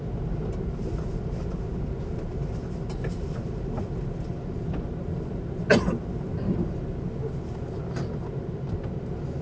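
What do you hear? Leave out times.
Running noise of a JNR 583 series sleeper train heard from inside the car over the motor-car bogie: a steady low rumble that slowly dies down as the train slows.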